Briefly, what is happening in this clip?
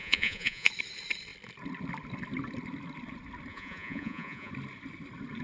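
Scuba diver breathing through a regulator, heard underwater.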